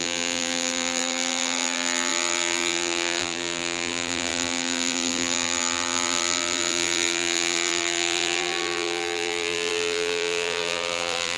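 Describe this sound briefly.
Sport motorcycle engine running hard on a race track.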